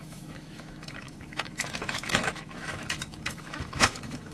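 Scattered light clicks and taps of a sheet-metal plate being handled and fitted onto a computer's keyboard assembly, with a cluster about two seconds in and the sharpest single click about four seconds in. A faint steady hum runs underneath.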